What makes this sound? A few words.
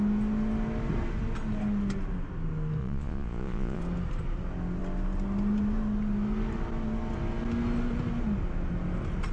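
car engine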